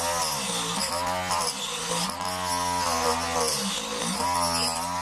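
Small 12 V 555 DC motor in a homemade rotary tool, spinning a thin cutting disc that is cutting into a plastic pipe. The motor's whine drops in pitch each time the disc bites under load, then climbs back, over and over.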